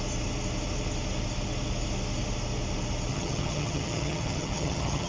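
An engine running steadily with a low hum under a constant hiss.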